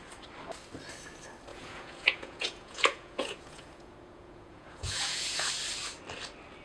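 Gloved hands kneading dough on a silicone pastry mat: a few soft slaps and presses, then about a second of rustling about five seconds in.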